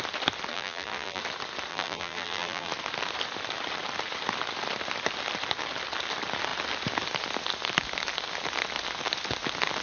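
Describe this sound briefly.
Steady rain falling without let-up, many individual drops ticking on a nearby surface.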